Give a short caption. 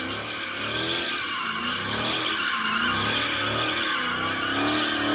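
Dodge Challenger doing donuts: the tyres squeal without a break while the engine's revs rise and fall over and over.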